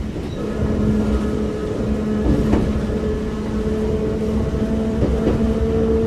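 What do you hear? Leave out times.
Running sound inside a KuMoHa 61 old-type electric railcar powering up an uphill grade.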